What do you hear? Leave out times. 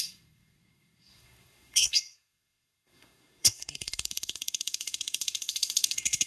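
Lovebird ngekek: long bouts of fast, high, rattling chatter, three of them, with a few short single calls and quiet gaps in between.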